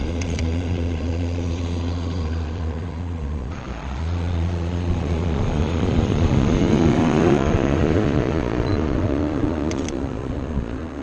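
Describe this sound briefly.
Road traffic: a large truck's engine running steadily.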